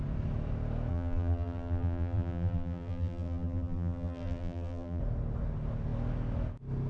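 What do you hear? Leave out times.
ATV (four-wheeler) engine running at a steady cruise while being ridden, with a deep, even drone whose pitch drifts a little.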